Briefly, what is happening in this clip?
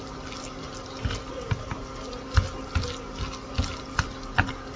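Wooden chopsticks stirring wet grated potato batter in a bowl: irregular wet clicks and taps against the bowl.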